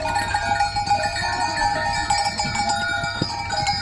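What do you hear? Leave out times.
Herd of goats crowded in a pen.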